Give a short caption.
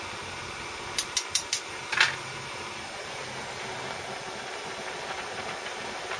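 Butane blowtorch flame hissing steadily as it heats a fishing lead weight for plastic powder coating.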